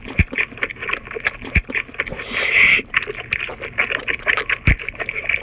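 Close-miked mouth sounds of a person chewing octopus: many quick, wet clicks and smacks, with a short breathy rush of air about two seconds in.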